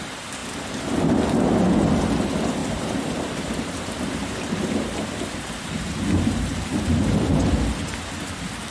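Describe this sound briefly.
Heavy rain falling steadily.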